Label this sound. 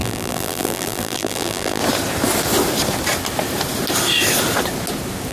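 rustling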